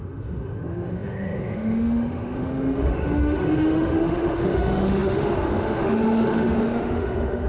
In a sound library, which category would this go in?
Soundscapes > Urban